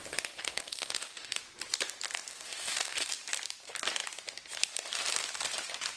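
A thin plastic protective wrap crinkling as a new laptop is slid out of it, in a dense run of quick crackles.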